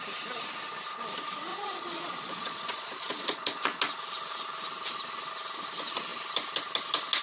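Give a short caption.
Gravity-feed compressed-air spray gun spraying paint onto a steel cabinet, a steady hiss of air, with several bursts of rapid sharp ticking over it.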